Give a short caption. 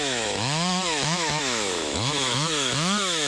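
Two-stroke gas chainsaw cutting a large pine branch.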